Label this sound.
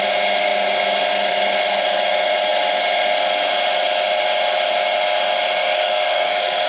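milling machine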